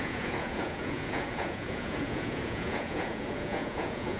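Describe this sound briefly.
Diesel-electric locomotive and passenger coaches running through a station. A steady rumble builds as the train approaches.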